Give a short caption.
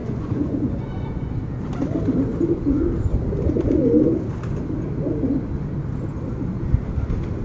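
A flock of feral rock pigeons cooing, low warbling calls overlapping one another.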